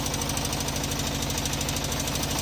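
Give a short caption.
Wooden motorboat's engine running steadily under way.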